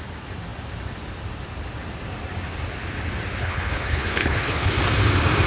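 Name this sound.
insect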